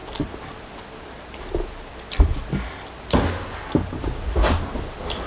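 Close-up mouth sounds: lip smacks and sharp little clicks from chewing and finger-licking. About two seconds in come several dull thumps and knocks as a person gets up from a table.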